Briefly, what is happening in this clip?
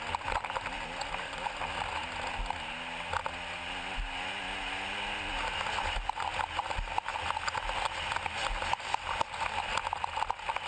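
Motocross bike engine heard from the rider's helmet, revving up and down as it is ridden around the track.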